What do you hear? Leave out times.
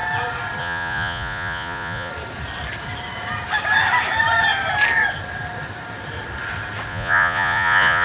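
Roosters crowing again and again across the farmyard.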